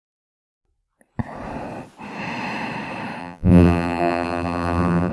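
A woman breathing close to a KU100 binaural dummy-head microphone. After about a second and a half of silence come three slow breaths; the last is the loudest, a long sigh with a faint trace of voice.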